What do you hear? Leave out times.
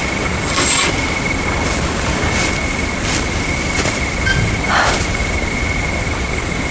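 Steady night-time chirring of crickets, with a few faint clicks and knocks scattered through it.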